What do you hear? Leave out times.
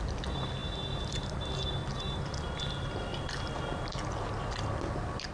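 Close-miked chewing of a mouthful of rice and vegetables, with many small wet mouth clicks and smacks, over a steady low hum.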